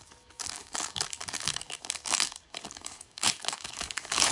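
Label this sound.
foil wrapper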